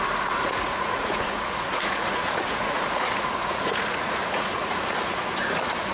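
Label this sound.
footsteps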